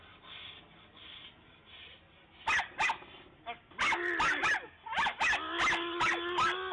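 A small dog barking: a few sharp barks about two and a half seconds in, then a rapid run of barks through the second half.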